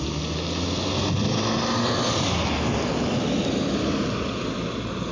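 Road vehicle running, its engine and road noise swelling about one and a half seconds in and then easing off, like a vehicle passing.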